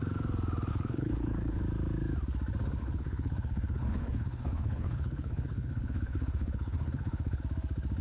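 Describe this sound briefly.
Enduro motorcycle engine running as the bike is ridden over rough forest ground, the revs rising and falling with the throttle.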